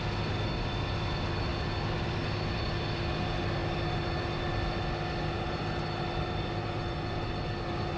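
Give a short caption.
John Deere tractor's diesel engine running steadily as it pulls a manure spreader across the field.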